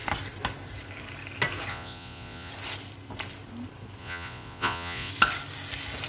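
Spatula stirring chicken wings in chili paste in a nonstick frying pan, with a low sizzle and scattered scrapes and knocks against the pan, the sharpest about five and a half seconds in.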